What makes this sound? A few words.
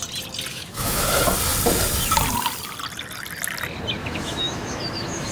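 pouring liquid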